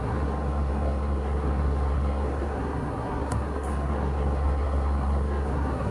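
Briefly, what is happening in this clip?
Steady cabin drone of an Airbus A319 airliner cruising at altitude.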